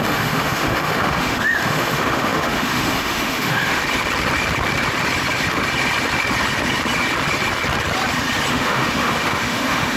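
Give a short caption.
Running noise of a moving EMU local train heard at its open doorway: a steady roar of steel wheels on rails and rushing wind, with an express train running on the next track close alongside. A faint steady whine sits above the roar throughout.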